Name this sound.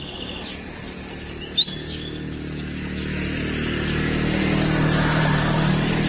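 canary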